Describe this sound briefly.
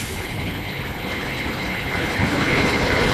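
Z50000 Francilien electric train rolling into the platform and braking to a stop.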